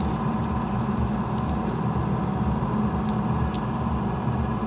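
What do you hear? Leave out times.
Steady low hum and hiss.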